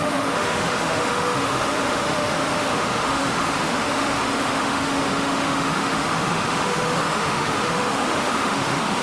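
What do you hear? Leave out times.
A 30-ton-per-day millet milling line running at full operation: a loud, steady machine din of many motors and vibrating feeders together, with several held humming tones over a dense whirring noise.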